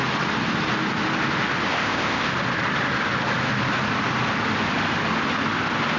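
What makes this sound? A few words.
vehicle engine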